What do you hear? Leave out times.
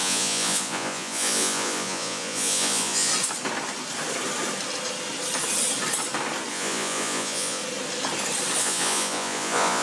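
Wire hanger making machine running.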